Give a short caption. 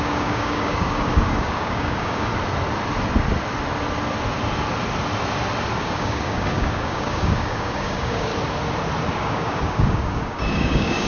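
Jet airliner engines running, heard as a steady rushing noise.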